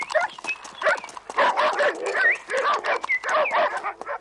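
Several caged dogs barking and yelping over one another, with short high rising yelps among the barks.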